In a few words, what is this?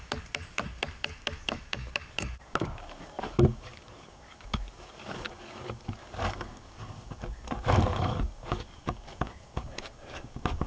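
axe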